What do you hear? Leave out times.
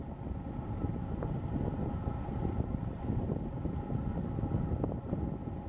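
Wind buffeting the microphone, a steady rough low rumble, with a faint steady hum of a few tones above it.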